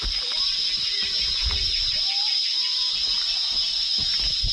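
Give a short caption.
Steady high-pitched drone of forest insects, with irregular thuds and scuffs of a runner's footsteps on a dirt trail.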